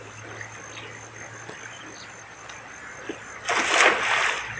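A splash of creek water a little under a second long, about four seconds in, as a fishing net is swung into the water. Behind it, insects chirr steadily with a fast pulse.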